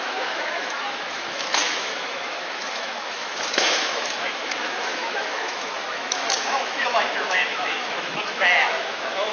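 Rattan swords striking shields and armour in armoured combat: four sharp cracks a few seconds apart, the loudest about three and a half seconds in, over crowd chatter.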